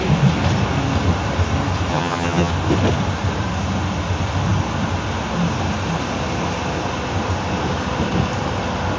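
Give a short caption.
Interior running noise of a Hannover-built TW 6000 tram in motion: a rumble of wheels on the rails with a faint steady whine.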